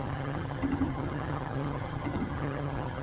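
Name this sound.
computer mouse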